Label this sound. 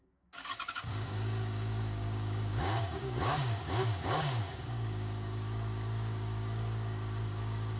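motorcycle engine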